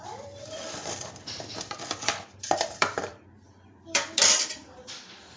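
Stainless steel bowls and a mesh sieve clinking and knocking together as they are handled, with a louder metal clatter a little after four seconds in.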